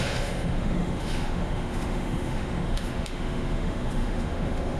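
Steady mechanical hum, a low drone with a few steady tones over a noisy bed. A brief rustle comes right at the start, and two light clicks come about three seconds in.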